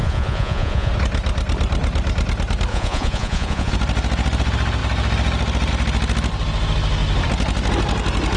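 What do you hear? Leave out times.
Same tractor's diesel engine running steadily with a fast, even firing beat.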